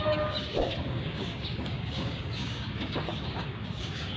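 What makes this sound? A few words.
rooster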